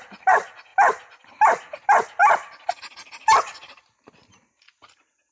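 Young Mountain Cur barking treed, standing against the trunk and barking up at a baby squirrel in the tree: about seven short, sharp barks, roughly two a second, stopping about four seconds in.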